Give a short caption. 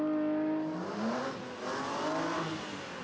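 3-litre BMW E30 hillclimb race car at full throttle, its engine note rising through the revs with several quick upshifts, each a brief break before the note climbs again.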